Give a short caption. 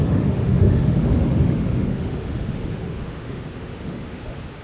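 Rolling thunder.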